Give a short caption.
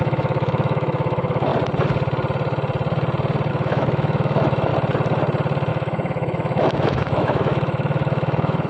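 Motorcycle engine running steadily while riding, with a constant hum and occasional short knocks as the bike goes over a rough, potholed dirt road.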